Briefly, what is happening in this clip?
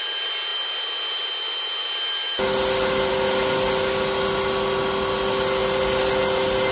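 Wood lathe running with a walnut bowl spinning on it while a cloth is held to the surface.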